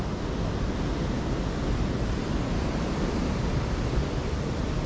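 Heavy ocean surf from a large swell breaking on a rocky shore, a steady, even rush of noise, with wind buffeting the microphone.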